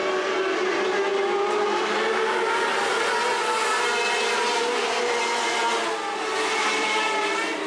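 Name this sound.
race car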